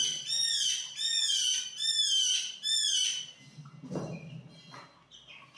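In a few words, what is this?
chick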